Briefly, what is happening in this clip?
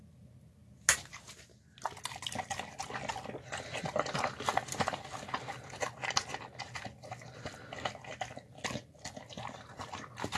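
Dog eating soft, wet food from a plastic tub: fast, continuous wet smacking, slurping and chewing.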